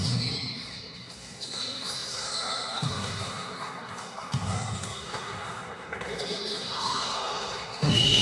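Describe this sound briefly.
Basketball bouncing on a hardwood gym floor during free throws and play, with players' and spectators' voices echoing in the large hall.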